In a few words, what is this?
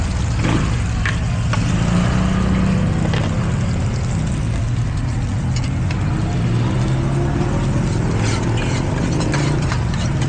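wok spatula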